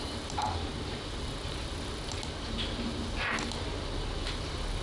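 Computer mouse clicking: about four short, sharp clicks, some as quick double clicks, spaced roughly a second apart, as columns are placed one by one on grid points.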